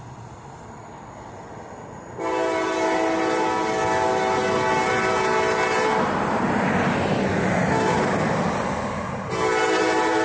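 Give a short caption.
Locomotive air horn sounding as a light engine approaches: a faint blast early on.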